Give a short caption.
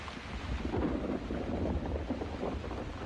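Rain falling steadily.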